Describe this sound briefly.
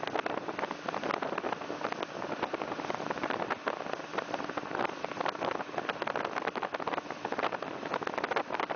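Motorboat under way: steady rushing wind buffeting the microphone, over the boat's running engine and water noise.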